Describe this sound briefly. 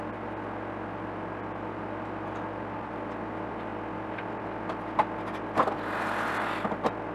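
Steady room hum with a few light clicks and taps as thin wooden trim strips are handled and laid on a wooden tabletop.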